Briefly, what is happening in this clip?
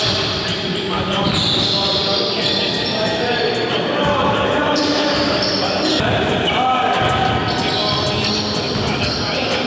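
Basketballs bouncing on a hardwood gym floor, with players' voices in the background of a large gym hall.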